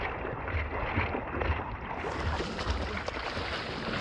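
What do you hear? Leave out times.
Seawater rushing and splashing over a surfboard right at the microphone, with wind buffeting it, as the surfer paddles and rides a broken wave.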